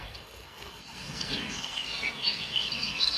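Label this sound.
birds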